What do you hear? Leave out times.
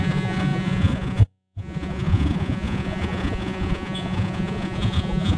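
Steady road traffic: motor scooters and cars running past on a busy street.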